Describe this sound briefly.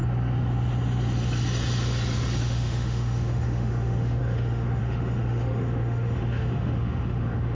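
Vehicle engine running steadily at cruising speed, a constant low hum heard from inside the cab over tyre and road noise.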